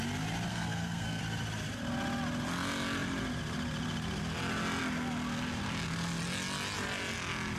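Engines of off-road side-by-sides and ATVs running close by, their pitch rising and falling as they rev.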